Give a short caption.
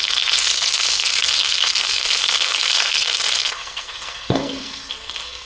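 Panko-breaded chicken breasts frying in hot oil.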